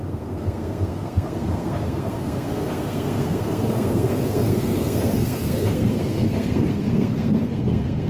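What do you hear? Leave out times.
Steam-hauled passenger train approaching and passing close by, with a hiss of steam as the locomotive goes under. The coaches follow, rumbling and clacking over the rail joints.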